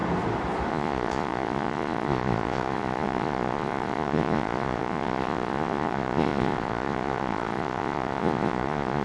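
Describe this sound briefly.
Cabin noise of a JR 733 series electric train running: a steady rumble of wheels on the rails and the car body, with a few small knocks.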